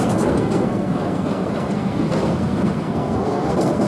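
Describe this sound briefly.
Freight train of tank wagons rolling past, a steady low rumble of wheels on rails with irregular clacks and knocks as the wheels cross rail joints.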